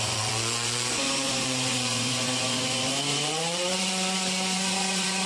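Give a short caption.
A brand-new Black Max 18-inch two-stroke chainsaw being pull-started: a string of starter-cord pulls, a short pause, a few more pulls.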